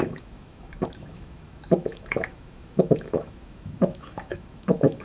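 Close-miked wet mouth sounds from a person eating and drinking: a string of short, squishy clicks and smacks, unevenly spaced, several coming in quick twos and threes.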